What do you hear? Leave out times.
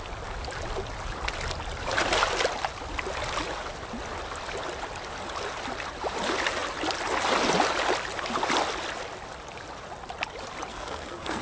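Rice in tomato broth bubbling in a metal pot.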